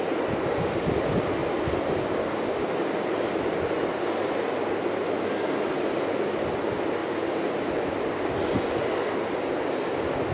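Steady rushing background noise, with a few faint low knocks now and then.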